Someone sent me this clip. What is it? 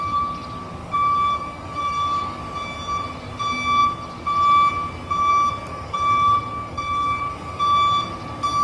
Sound effects > Other mechanisms, engines, machines
Cosntruction site truck reversing
The unmistakable beep of a heavy truck reversing, echoing through the bustling energy of a construction site
heavy, site, construction, reversing, truck